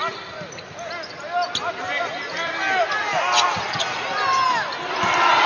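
Basketball shoes squeaking repeatedly on a hardwood court as players cut and stop, with a few knocks of the ball. Crowd noise swells in the last second.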